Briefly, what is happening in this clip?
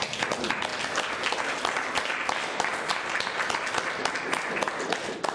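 Audience applauding.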